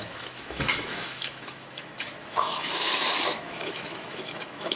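A person slurping chewy bibim jjolmyeon noodles, with one long wet slurp starting about two and a half seconds in, after a single click.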